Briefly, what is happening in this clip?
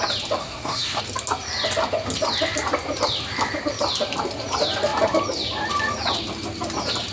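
Domestic hens clucking.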